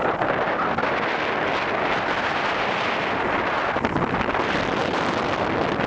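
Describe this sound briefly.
Skis sliding and scraping over packed, groomed snow in a steady run, with wind rushing over the microphone.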